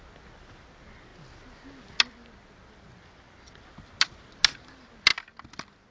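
Gatka sticks clacking together in a sparring bout: a single sharp crack about two seconds in, two more around four and a half seconds, then a fast flurry of clacks near the end.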